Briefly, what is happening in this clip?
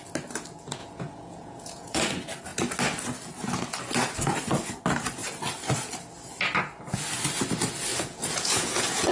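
Cardboard humidifier box being opened by hand: a few faint clicks.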